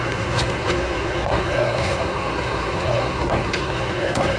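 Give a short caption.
Steady electrical hum, with light clicks and taps scattered through it as a watch-strap box is handled and opened and a strap is taken out.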